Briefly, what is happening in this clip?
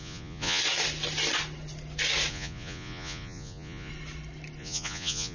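Hands rubbing and raking damp semolina for mbesses against a wooden gasaa bowl.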